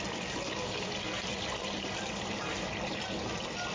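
Water pouring steadily from a pitcher into a stainless steel stockpot, splashing onto chicken pieces and broth as the pot fills.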